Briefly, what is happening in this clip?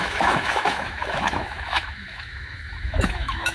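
A dog wading through shallow lake water over a pebbly bottom, splashing with irregular steps.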